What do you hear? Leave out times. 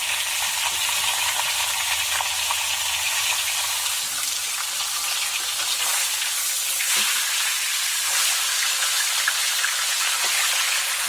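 A whole seasoned fish frying in hot oil in a wok, with a steady loud sizzle that starts suddenly as the fish goes into the oil.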